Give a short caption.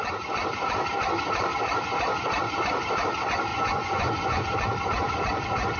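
1890s Atlas automatic stationary steam engine running, with a steady, rapid, regular rhythm of exhaust beats.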